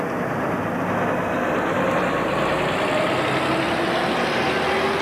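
Bus engine and road noise heard from inside the cabin of a moving bus: a steady, loud rumble with a faint whine that slowly rises in pitch.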